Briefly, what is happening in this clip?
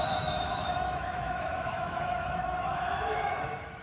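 Volleyball being played in a gymnasium.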